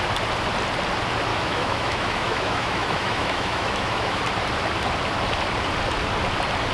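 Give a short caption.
Shallow rocky stream running over stones, a steady even rush of water.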